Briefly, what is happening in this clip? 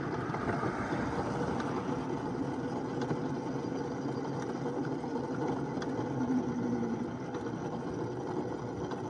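Ride-on miniature railway train running along the track: a steady engine drone.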